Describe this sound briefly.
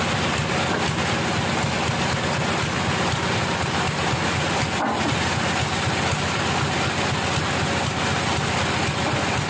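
A band sawmill's power unit running steadily with a dense, even mechanical drone and a fast low pulsing, idling while the log is loaded rather than sawing.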